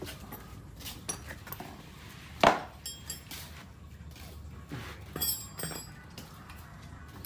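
Metal tools and small metal parts clinking and knocking, about a dozen separate strikes. The loudest is a sharp knock just under three seconds in, and a cluster of ringing clinks comes about five and a half seconds in.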